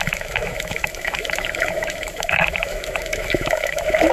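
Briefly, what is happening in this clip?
Underwater sound picked up by a snorkeler's camera in its waterproof housing: muffled water movement with many short, sharp clicks and crackles scattered irregularly.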